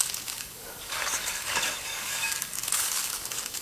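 Dry snack mix of Chex cereal, pretzel pieces, M&Ms, mini marshmallows and pecans being tossed by hand in a bowl: faint rustling with a few light clicks as pieces fall back.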